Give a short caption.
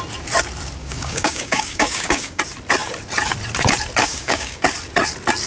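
Hoe blade chopping into grass clumps and dry soil.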